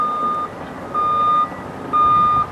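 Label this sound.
backup alarm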